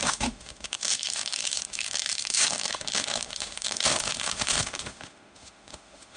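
A foil trading-card pack wrapper being torn open and crinkled by hand: a run of loud crackling and tearing that dies down to faint handling near the end.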